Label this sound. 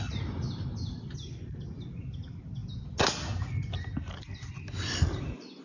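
air rifle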